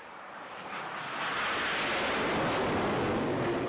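Jet noise from the X-47B's single Pratt & Whitney F100 turbofan as it passes low overhead: a rushing sound that swells about a second in, holds loud, and starts to ease near the end.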